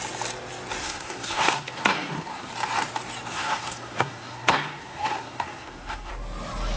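Crisp, deep-fried pork knuckle skin crackling and crunching as a large knife cuts through it, with sharp knocks of the blade on a wooden cutting board. Near the end a low swelling whoosh comes in.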